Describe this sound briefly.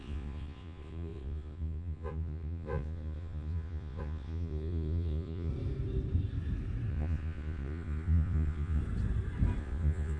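Dense city traffic heard from inside a car: a steady low engine and road rumble.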